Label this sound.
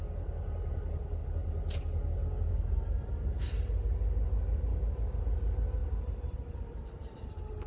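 diesel locomotive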